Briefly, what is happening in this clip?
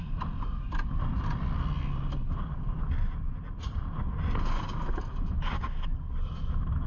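Clicks and knocks over a low rumble.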